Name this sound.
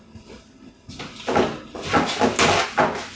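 faucet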